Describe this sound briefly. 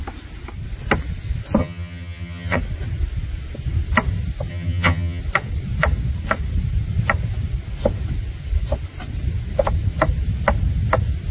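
Knife chopping on a wooden cutting board.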